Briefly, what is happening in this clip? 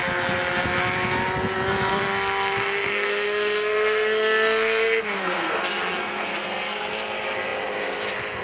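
850 Promocional class race car engines at full throttle, rising in pitch through long pulls.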